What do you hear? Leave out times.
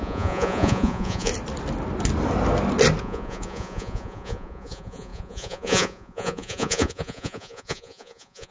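Rubbing and scraping on a van's painted sheet-steel cargo floor, in irregular back-and-forth strokes. First a rust-eraser block scrubs at rust and grime.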